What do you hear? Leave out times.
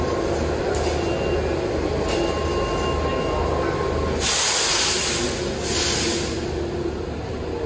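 New York City subway train (R62/R62A cars) at a station.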